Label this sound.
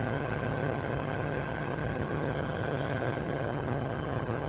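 engine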